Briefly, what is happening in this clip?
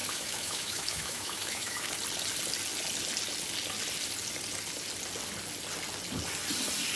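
Chicken frying in hot oil in skillets, a steady sizzle.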